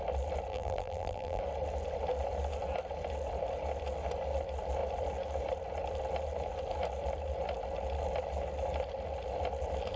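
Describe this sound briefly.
Steady rush of wind and road rumble on a bicycle-mounted action camera, riding a road bike along an asphalt road.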